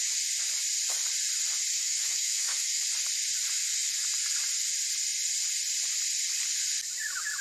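Dense chorus of cicadas singing, a steady high-pitched shrill that does not let up. Near the end it drops a little, and a sacred kingfisher's short repeated cackling notes come in over it.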